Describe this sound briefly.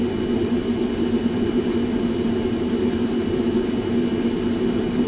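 A steady machine-like hum with a constant low drone and faint steady whine tones, unchanging throughout.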